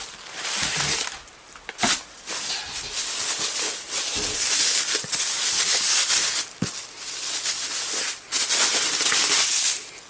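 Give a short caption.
Thin clear plastic bag crinkling and rustling in bursts as hands pull it off a cardboard box, with a few light knocks.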